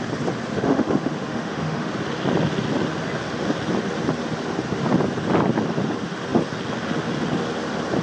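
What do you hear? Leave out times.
UH-60 Black Hawk helicopter running on the ground, its twin turboshaft engines and rotor making a steady whine and rumble.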